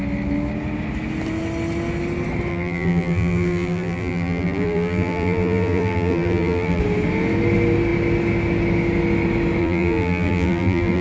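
Tractor engine running under load, heard from inside the cab. Its pitch climbs a few seconds in and then holds steady with small dips. A steady high whine sits above it.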